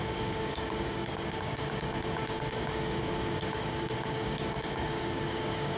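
Rapid run of sharp clicks from a thumb repeatedly pressing the buttons of a handheld Velleman oscilloscope to step its timebase down, with a pause and a few more presses after it. A faint steady hum runs underneath.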